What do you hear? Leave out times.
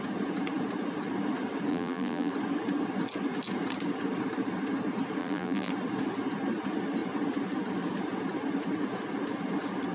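Car driving slowly, heard from inside the cabin: a steady engine and road hum.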